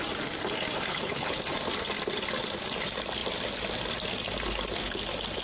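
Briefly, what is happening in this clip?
Kitchen tap running, a steady stream splashing into a plastic tub in a stainless steel sink.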